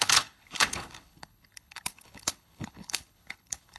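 Plastic wrapping on a cardboard toy tube crinkling as it is handled, a run of scattered crackles.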